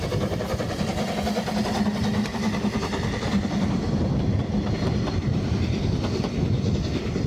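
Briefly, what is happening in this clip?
Narrow-gauge steam locomotive Lyd running past hauling its coaches, its noise mixed with heavy wind on the microphone.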